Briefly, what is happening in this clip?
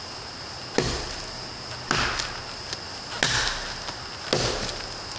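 Bark River Jonburnaxe chopping knife chopping into a dead pine log.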